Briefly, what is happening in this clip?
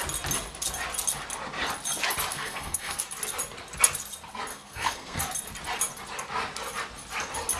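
Two dogs, a Bernese Mountain Dog and a tan short-haired dog, play-fighting: irregular dog noises mixed with scuffling of paws and bodies, coming in bursts throughout.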